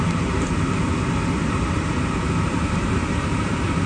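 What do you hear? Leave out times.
Gas furnace burners firing just after ignition, together with the draft inducer motor: a steady, even rumble.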